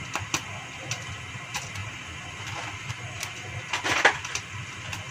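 Cooking oil heating in a wok on a gas stove: faint, irregular ticks and pops, a little cluster of louder ones about four seconds in, over a low steady hum.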